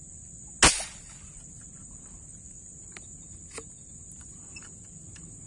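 A rubber-band-powered wooden tiksay spear gun fires once about half a second in: a sharp, loud snap as the spear is released into the water. A steady high-pitched insect drone runs underneath, with a faint click a few seconds later.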